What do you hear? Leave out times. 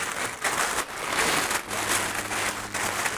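Rustling and crinkling of wrapping, handled by hand while a small wrapped item is unwrapped, as a run of irregular crackles and scrapes.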